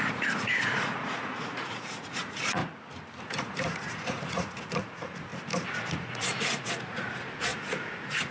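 A paintbrush scrubbing and dabbing paint onto a wooden surface in short, irregular strokes, with one sharp knock about two and a half seconds in.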